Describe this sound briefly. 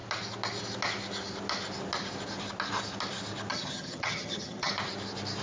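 Chalk writing on a chalkboard: irregular sharp taps and short scrapes as the words are written, over a faint steady low hum.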